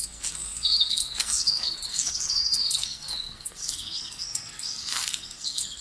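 Several songbirds singing together in the trees: an overlapping mix of high chirps, quick trills and gliding whistled notes, busiest in the first half.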